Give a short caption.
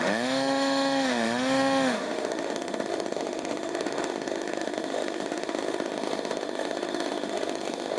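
Model airplane engine of a Sbach 342 RC aerobatic plane running on the ground with its propeller turning.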